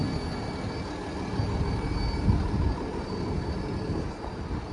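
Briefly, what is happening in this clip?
Diesel engine of a 2017 CCC LET2 garbage truck running as the truck drives and idles.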